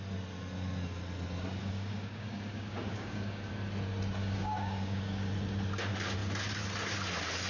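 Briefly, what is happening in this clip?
Caterpillar demolition excavator's diesel engine running steadily under load, with concrete and debris crashing and breaking up as the building is torn down, in several long stretches.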